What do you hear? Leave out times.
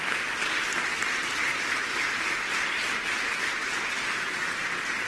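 Audience applauding steadily in a concert hall after a performance.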